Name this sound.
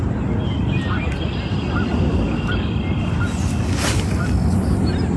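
outdoor ambience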